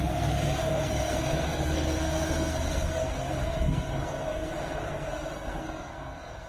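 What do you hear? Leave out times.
Ford E-Series van engine running as the van drives away, fading steadily.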